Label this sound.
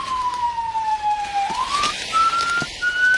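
siren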